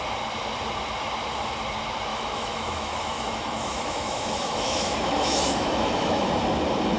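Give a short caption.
Freight train of open-top aggregate wagons rolling past close by: a continuous rumble and rattle of wheels on the rails.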